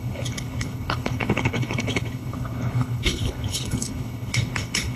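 Light clicking and scraping of a metal measuring spoon against a spice jar and a plastic cup while ground marjoram is scooped and tipped out. A rapid run of small clicks fills the first two seconds or so, and a few sharper taps come near the end, with the spoons on their ring jingling faintly.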